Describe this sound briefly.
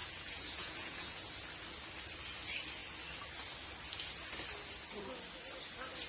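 Steady, high-pitched chorus of forest insects, an unbroken shrill drone.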